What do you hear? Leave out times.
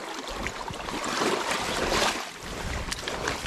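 Shallow, fast river running over gravel.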